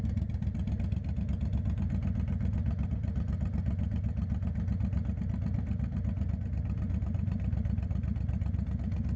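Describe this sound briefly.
V-twin cruiser motorcycle engines.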